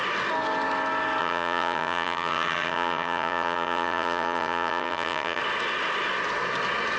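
A G-scale model diesel locomotive running along its track, heard from on top of it, with a steady running noise of motor and wheels. A chord horn sounds twice: a blast of almost two seconds starting about half a second in, then a longer one after a short gap.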